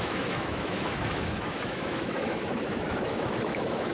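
Steady rushing, churning noise of a boiling geothermal hot-spring pool, its grey sulfurous water bubbling hard.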